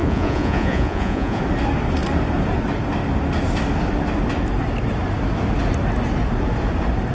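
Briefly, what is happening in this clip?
Subway trains on an elevated line: a steady, loud rumble of steel wheels on rail with scattered clicks, as a modern train pulls away and a 1920s vintage train draws in.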